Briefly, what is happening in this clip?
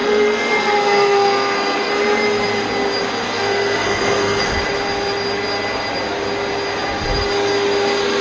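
Oreck XL2 upright vacuum cleaner running steadily as it is pushed over carpet: a constant motor whine over a broad rushing of air, its pitch wavering only slightly.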